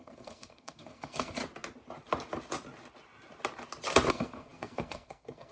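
Cardboard mailing box being torn open by hand: crackling cardboard and tape ripping in short irregular pulls, with the loudest rip about four seconds in.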